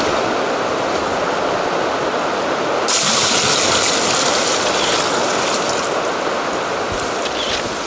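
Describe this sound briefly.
Steady rush of a shallow river.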